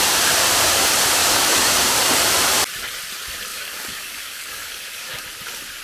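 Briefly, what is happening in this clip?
Steady rushing of a waterfall and water running along a levada channel.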